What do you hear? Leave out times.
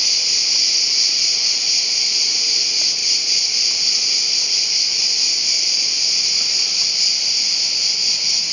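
Dense chorus of crickets chirring without a break, a steady high-pitched shimmer.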